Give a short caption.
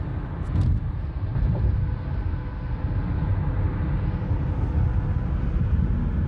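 Car cabin noise at highway speed: a steady low rumble of tyres on the road and the engine, heard from inside the car.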